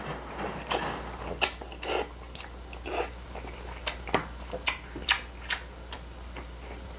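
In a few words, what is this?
person eating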